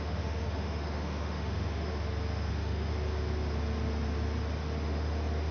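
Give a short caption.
A 52 m truck-mounted concrete pump runs as its boom unfolds: a steady, heavy engine drone, with hydraulic tones that come and go and shift in pitch as the boom sections move.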